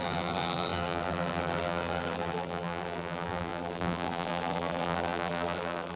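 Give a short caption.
Diesel bus engine running as the bus pulls away.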